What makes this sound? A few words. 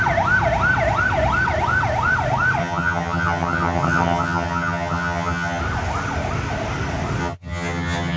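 siren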